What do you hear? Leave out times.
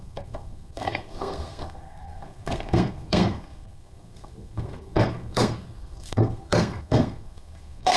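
Knives cutting chestnuts on a wooden cutting board: a run of sharp, irregular knocks and thunks as the blades go through the shells and strike the board.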